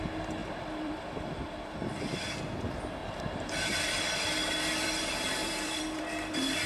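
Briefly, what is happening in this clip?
Class 60 diesel locomotive 60062 running light towards the listener at low speed, its engine giving a steady hum with a held tone.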